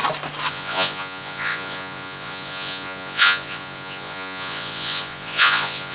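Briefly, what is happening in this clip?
Shih-Tzu puppy snapping at soap bubbles, its jaws clacking shut in a handful of sharp snaps.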